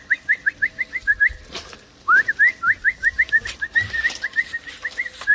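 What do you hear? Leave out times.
A person whistling.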